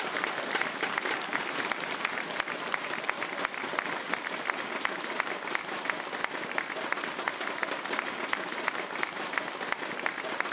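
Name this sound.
crowd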